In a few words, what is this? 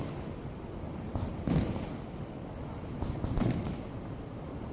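fireworks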